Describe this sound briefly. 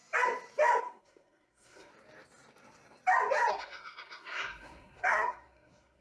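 Dog barking in play while chasing a toy: a string of short, sharp barks in small clusters with quiet gaps between.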